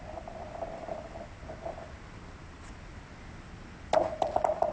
Pasac, Rjecina river, Frozen river
Throwing rocks on a frozen Rjecina river.